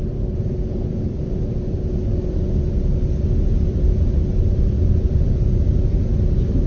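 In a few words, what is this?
rumble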